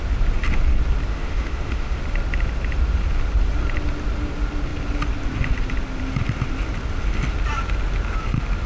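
Wind rumbling on the microphone of a bike-borne action camera while riding, with scattered light clicks and rattles. A faint steady hum comes in for a couple of seconds near the middle.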